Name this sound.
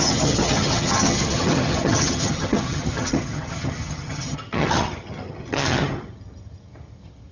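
steam train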